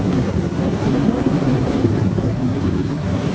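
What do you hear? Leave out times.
Long rolling thunder rumble over steady rain.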